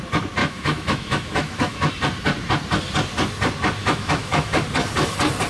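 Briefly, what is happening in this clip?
Steam locomotive working.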